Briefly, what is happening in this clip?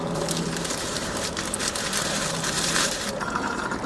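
Paper food wrapper crinkling.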